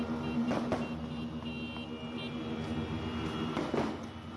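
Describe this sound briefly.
Many motorcycle horns blaring together in a steady, held chorus over the noise of motorcycles.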